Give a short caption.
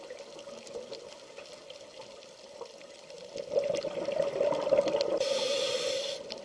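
Scuba diver breathing through a regulator underwater, heard from close by.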